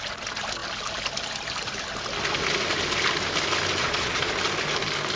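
Water splashing and trickling from a tiered stone fountain into its basin, steady and a little louder from about two seconds in.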